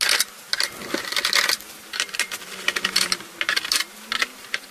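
Hands working on the plastic case of a Tandy TRS-80 Model 100 portable computer: a quiet, irregular run of small clicks and taps of handling and fiddling at the case.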